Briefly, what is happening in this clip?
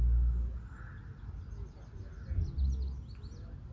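Outdoor riverside ambience with wind gusting against the microphone in low rumbling surges.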